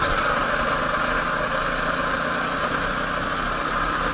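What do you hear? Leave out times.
Go-kart engine running steadily through a lap, heard from the kart's onboard camera, its note rising and falling slightly through the corners.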